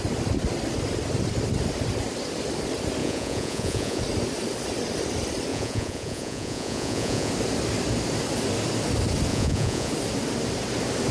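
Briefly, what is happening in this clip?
Steady rush of water from a small cascade pouring into a river pool.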